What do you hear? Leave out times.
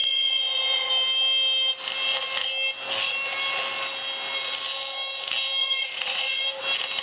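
A DeWalt trim router running at full speed with a steady high whine, while its bit cuts into the hot-coated fiberglass surfboard to rout the fin box slot. The cutting adds a rasping noise that swells and eases in uneven strokes as the router is guided along.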